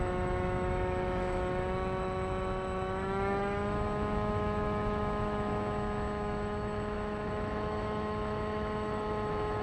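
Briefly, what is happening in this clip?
Electric motor and propeller of an FT Explorer radio-controlled model aircraft, recorded by its onboard camera.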